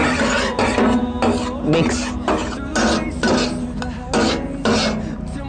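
Two metal spatulas clattering and scraping against a large flat tawa griddle in a rapid, irregular rhythm, chopping and mixing chicken kabab with masala.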